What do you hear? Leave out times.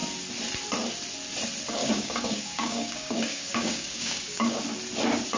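Wooden spatula scraping and knocking against a metal kadai as chopped vegetables and shredded chicken stir-fry in oil, with a steady sizzle under the repeated strokes.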